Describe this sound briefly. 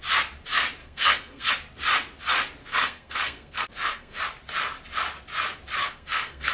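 A wave brush's bristles scrubbing through shampoo-lathered short hair.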